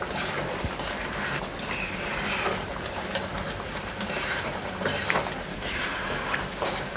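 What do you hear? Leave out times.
Steel spoon stirring thick semolina halwa in a steel kadai on the flame, with irregular scrapes and clinks against the pan as the mixture thickens.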